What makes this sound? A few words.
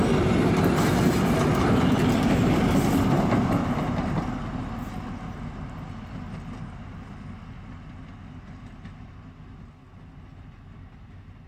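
diesel locomotive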